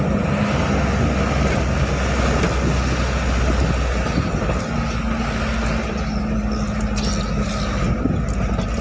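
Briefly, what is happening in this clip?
Truck engine and road noise heard from inside the cab while driving: a steady low rumble with a droning hum that comes and goes several times as the engine speed changes.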